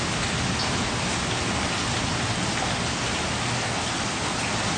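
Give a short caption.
Steady rain falling: an even hiss with scattered individual drips.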